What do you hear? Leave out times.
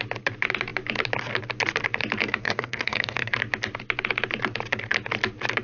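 Fast, continuous typing on an Ikki68 Aurora R2 mechanical keyboard fitted with linear switches, with dense irregular keystroke clacks.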